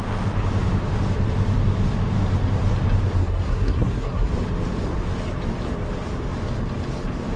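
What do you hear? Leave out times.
Steady low wind and road rumble on the microphone of a camera riding along a bike lane.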